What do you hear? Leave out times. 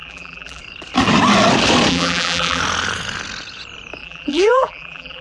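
Jungle ambience of croaking frogs and chirping insects with a steady high trill.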